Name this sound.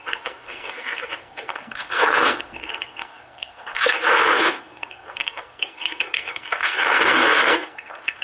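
noodle slurping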